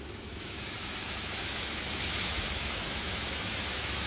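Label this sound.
ambient noise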